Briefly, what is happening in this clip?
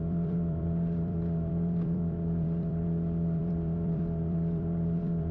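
Engine of a small open motorboat running at a steady speed, its note holding level.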